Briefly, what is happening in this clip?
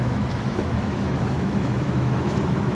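A car's four-cylinder engine idling, a steady low hum.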